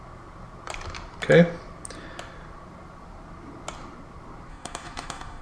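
Scattered sharp clicks of computer keys and mouse buttons, with a quick run of clicks near the end, over a steady low hiss.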